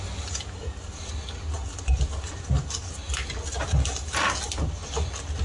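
Hands picking at taped wiring on a fuel pump assembly: a few light clicks and rustles, the sharpest about three and a half seconds in, over a faint low hum.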